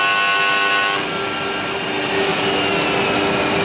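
Woodworking CNC lathe with a built-in dust collector, its high-speed boring spindle whining steadily with several tones as it bores a slot through a square wooden blank. The whine cuts off about a second in, leaving the steady hum and rush of the machine's dust-collection fan, with a faint falling whine after.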